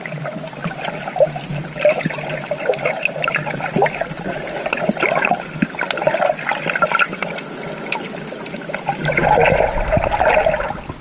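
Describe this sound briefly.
Water swishing and gurgling around a GoPro while swimming.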